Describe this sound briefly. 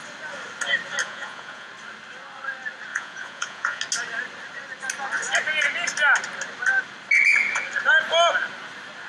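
Shouts and calls from rugby players on the pitch, coming in several separate bursts with quieter gaps between. The words cannot be made out.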